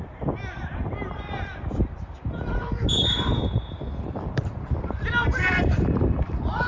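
Shouting voices of footballers and spectators, with a short single referee's whistle blast about three seconds in, signalling that the free kick can be taken. About a second later a sharp thud of the ball being struck, followed by louder shouts as play moves into the penalty area.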